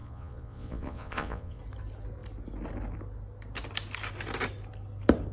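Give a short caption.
Rose-ringed parakeet biting and crunching biscuits with its beak: small irregular cracks and taps.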